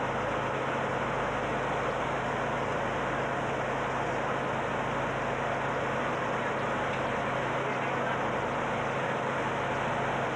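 Steady engine noise and low hum heard from inside a vehicle's cab, without change.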